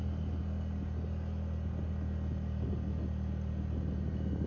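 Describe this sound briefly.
Honda Vario automatic scooter's single-cylinder engine running at a steady cruising speed: a low, even drone.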